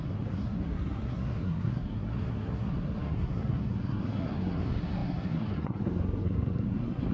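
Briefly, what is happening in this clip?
Steady low rumble of motor vehicles.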